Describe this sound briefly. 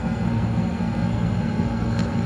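Idli batter being beaten by hand in a glass bowl, with three light clicks against the glass, over a steady low hum.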